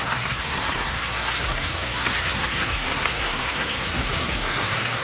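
Steady hiss and patter of water.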